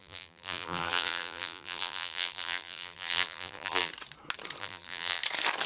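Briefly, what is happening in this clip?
Foil wrapper of a Prizm basketball card pack being torn open and crinkled by hand.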